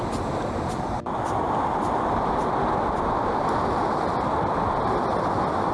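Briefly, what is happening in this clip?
Steady rush of a small river's water tumbling over rocks, close to the microphone.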